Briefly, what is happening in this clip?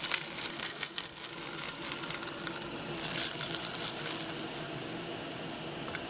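Metal kitchenware clinking and rattling: two short ringing clinks.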